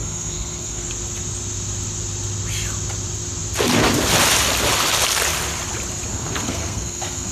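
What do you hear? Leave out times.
A person jumping into a swimming pool.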